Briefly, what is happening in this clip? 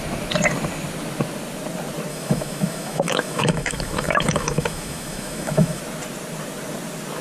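A sudden burst of water rushing and splashing close to the microphone, as from a kayak's paddle strokes beside a camera held near the water surface. After it come scattered sharp clicks and knocks.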